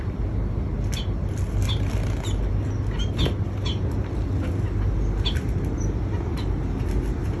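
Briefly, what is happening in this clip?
Small finches bathing in a shallow dish of water: a scattering of brief, sharp splashes and wing flutters, about ten in all, over a steady low hum.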